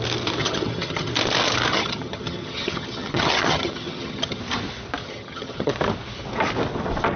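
Irregular crinkling and rustling, like a shopper handling goods and a plastic basket in a store aisle, over a low steady hum that fades out about two seconds in.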